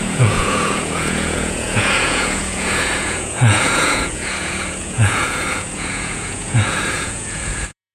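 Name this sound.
breathing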